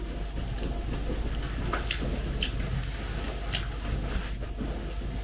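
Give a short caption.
A fork clicking lightly against a plate now and then as someone eats, with faint chewing in between.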